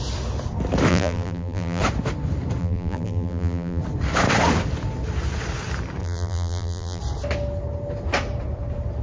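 Rustling and rubbing of camping gear being handled and packed into a backpack, with a few brief swishes, the loudest about halfway through.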